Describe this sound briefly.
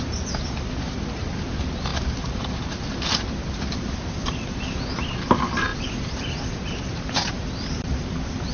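Scattered small clicks and taps of hands working fishing line, hooks and plastic bottles, about a dozen in all, over a steady low outdoor background with faint bird chirps.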